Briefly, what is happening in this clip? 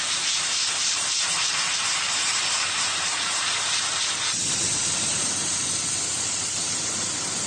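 Airbrush spraying.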